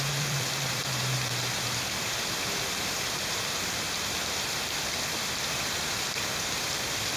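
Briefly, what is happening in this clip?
Steady rain falling, a continuous even hiss.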